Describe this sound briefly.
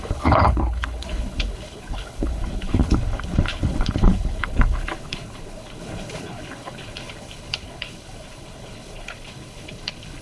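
Water sloshing and splashing around an underwater camera as it goes from the surface down into the sea, with a heavy low rumble and many irregular knocks and clicks.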